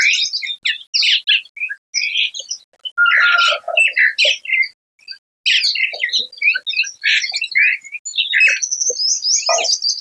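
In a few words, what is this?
birds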